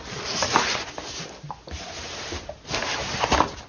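Hands handling a small cardboard box and its packaging: rustling, scraping and light taps in short bouts with brief pauses.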